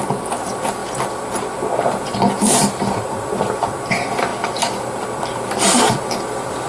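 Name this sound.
noodle slurping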